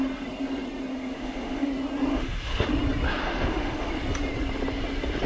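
Mountain bike's rear freehub buzzing steadily as the rider coasts along a dirt singletrack, over the rumble and rattle of the tyres and bike on the trail. The buzz breaks off briefly about two seconds in, then comes back.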